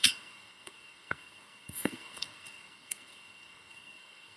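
A few faint clicks and rustles of small paper picture cards being handled. The sharpest click comes about a quarter second in, and there is a small cluster around two seconds.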